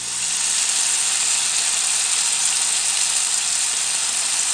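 Seasoned snook fillet sizzling in hot bacon grease in a cast-iron skillet. A steady high hiss that builds over the first half second and then holds level.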